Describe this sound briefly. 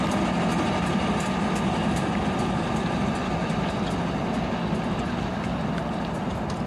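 Diesel freight locomotives, a CSX ES44AH leading Union Pacific units, rolling past and moving away, their engine rumble fading steadily, with scattered sharp clicks from the wheels on the rails.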